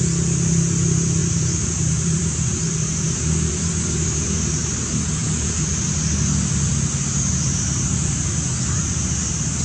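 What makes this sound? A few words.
insects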